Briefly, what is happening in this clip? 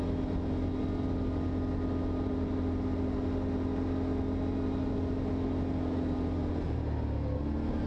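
ATV engine running steadily while the machine travels along a gravel trail, heard from the rider's helmet.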